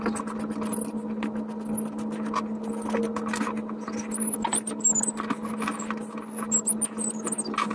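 Sped-up handling sounds of screws being fitted to a pinball playfield's plexiglass window: scattered small clicks and taps with high, chirping squeaks over a steady low hum. The sharpest click comes about halfway through.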